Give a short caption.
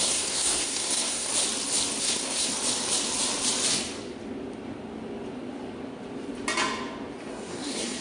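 Water from a hose spraying onto a wet, soaped carpet to rinse it.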